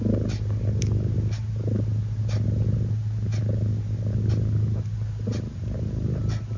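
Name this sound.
cat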